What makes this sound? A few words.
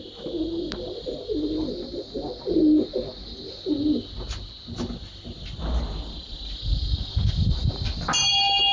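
dove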